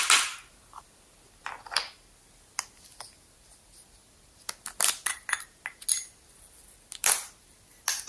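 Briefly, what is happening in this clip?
Hands handling small plastic items and packaging: scattered sharp clicks and taps.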